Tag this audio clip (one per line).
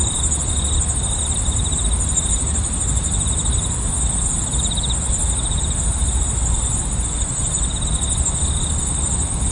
ambiance
ambience
ambient
atmosphere
background
birds
crickets
farm
field
field-recording
hilltop
nature
NewZealand
soundscape
Waitomo